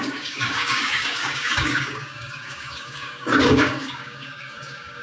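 Toilet flushing: a rush of water into the bowl for about two seconds, then a second, louder surge about three and a half seconds in before it dies away.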